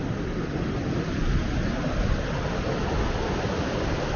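Mountain stream tumbling over boulders in a small waterfall: a steady rush of white water.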